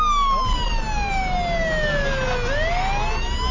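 Police car siren wailing: one tone falls slowly for nearly three seconds, then climbs again near the end, over a low rumble.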